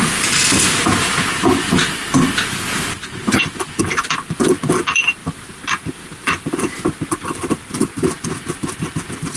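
White ceramic pestle crushing and grinding hard garlic tablets in a ceramic mortar: an irregular run of sharp knocks and clicks as the tablets break, with the pestle scraping against the bowl.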